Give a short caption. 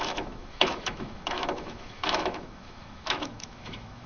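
Hand ratchet clicking in irregular runs of short clicks as the tail light's mounting screws are turned snug into plastic by hand.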